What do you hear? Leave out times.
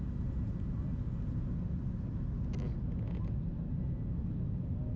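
Steady, loud low rumble of airliner cabin noise aboard an Airbus A380.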